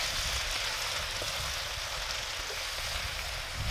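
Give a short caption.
Leafy greens frying in hot oil in a wok.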